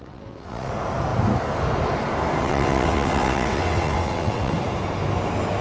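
Loud road traffic: a vehicle passing close by, a steady rush of noise with a low rumble, starting suddenly about half a second in.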